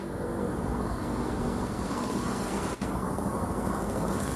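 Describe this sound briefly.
Busy road traffic dominated by heavy diesel trucks climbing a grade at low speed: a continuous engine rumble with tyre and road noise.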